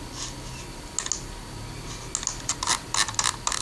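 Clicking on a laptop as a file is chosen for upload: a pair of sharp clicks about a second in, then a quick run of clicks near the end.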